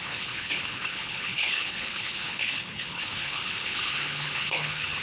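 Tofu and vegetables sizzling steadily in a hot wok, with a metal spatula scraping the pan now and then as they are stir-fried.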